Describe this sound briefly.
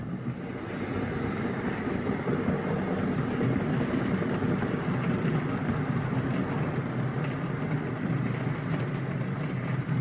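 OO gauge model steam locomotive and its luggage vans running along the track.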